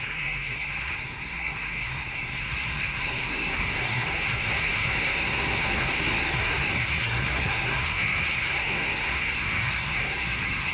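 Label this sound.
wind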